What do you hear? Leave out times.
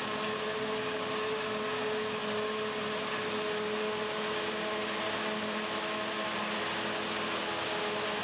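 John Deere 5830 self-propelled forage harvester running at working speed, its engine and chopper making a steady loud drone, with a tractor's diesel close alongside.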